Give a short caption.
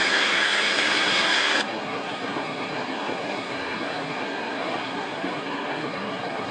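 Jet aircraft engines running.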